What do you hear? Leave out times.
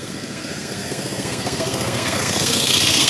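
A motor vehicle passing by.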